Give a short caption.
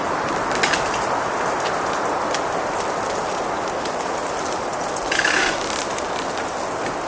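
Steady pine-forest ambience.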